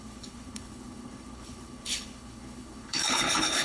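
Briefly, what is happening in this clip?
Frying pan with mustard seeds in hot oil on a gas stove.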